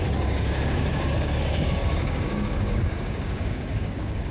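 A motor vehicle's engine running, a steady low sound over general street noise.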